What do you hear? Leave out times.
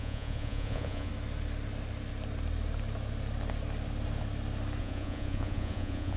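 2025 Ford Bronco Sport's engine running steadily at low speed as the SUV crawls over a rocky trail, with scattered faint clicks of stones under the tyres.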